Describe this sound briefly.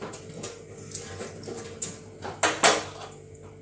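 Metal spoon and teaspoon clinking and scraping against a glass mixing bowl while scooping a sticky date, cacao and almond-butter mixture.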